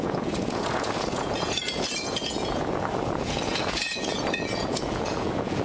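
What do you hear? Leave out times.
Bobcat mini excavator's engine running steadily while its bucket pushes into a brick wall.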